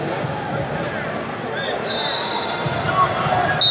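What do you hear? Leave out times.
Wrestling-tournament arena ambience.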